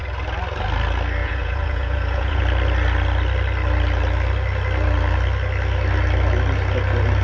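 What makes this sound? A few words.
tractor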